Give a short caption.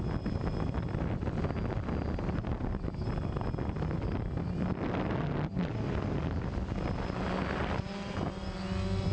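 Small drone's electric motors and propellers buzzing steadily, heard up close from its onboard camera, the pitch drifting a little up and down with the throttle.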